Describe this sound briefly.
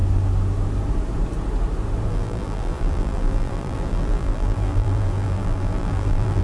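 Steady low rumble of a car's road and engine noise heard inside the cabin while driving.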